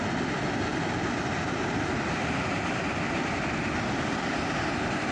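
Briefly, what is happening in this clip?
Water rushing steadily over a dam's spillway gates and down the spillway.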